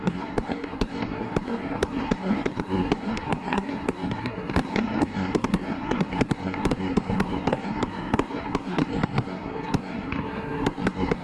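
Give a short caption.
Fireworks display, shells and comets being fired up and bursting in rapid succession.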